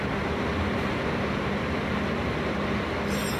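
A large diesel bus engine idling steadily, a constant low drone, with a short high hiss about three seconds in.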